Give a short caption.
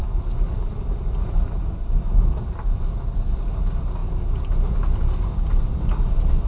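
Car on the move, heard from inside the cabin.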